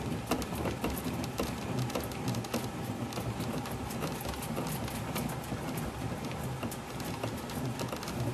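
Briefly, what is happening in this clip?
DeMarini composite baseball bat being turned by hand between the rollers of a bat rolling machine, giving a dense, even crackling like rain over a low steady hum. This is the crackle of the bat's composite barrel being broken in under roller pressure.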